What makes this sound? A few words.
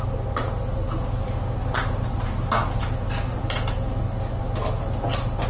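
motorcycle helmet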